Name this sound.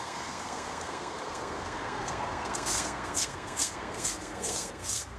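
brush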